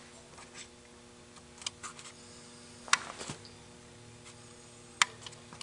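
Scattered small clicks and taps, with two sharp clicks about three and five seconds in, over a faint steady hum.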